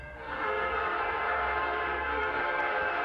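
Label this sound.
crossing bell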